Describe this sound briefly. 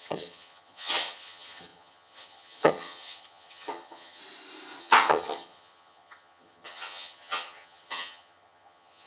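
Wooden balance board rocking under a baby's feet, its rim knocking and clattering irregularly on a tiled floor.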